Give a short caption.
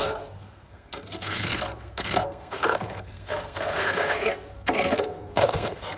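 Thick freezer frost being scraped off the inside walls of a freezer.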